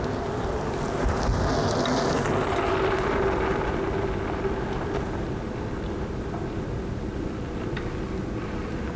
Berlin: Vermessungspunkt Friedel- / Pflügerstraße - Klangvermessung Kreuzkölln ::: 25.04.2012 ::: 01:59
25 April 2012, ~02:00